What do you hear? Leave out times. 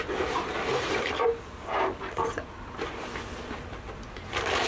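Cardboard subscription box opened by hand, its lid lifted off and the contents handled, in several short bursts of cardboard and paper rustling and scraping.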